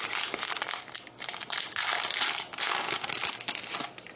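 The foil wrapper of a 2011-12 Panini Rookie Anthology hockey card pack being torn open by hand, crinkling and crackling irregularly, then stopping about four seconds in.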